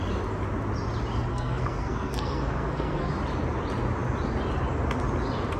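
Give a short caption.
Woodland ambience: birds chirping in many short repeated calls over a low steady rumble, with a few light footsteps on a paved trail.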